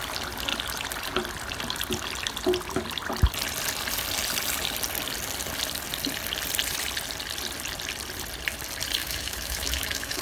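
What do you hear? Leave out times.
Beef rolls deep-frying in hot oil in a wok-shaped pan, a steady bubbling sizzle, with a few sharp knocks of metal utensils against the pan.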